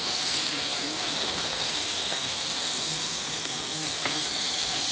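Insignia 8-quart electric pressure cooker venting steam through its release valve in a steady, high hiss: a manual pressure release after the cooking cycle.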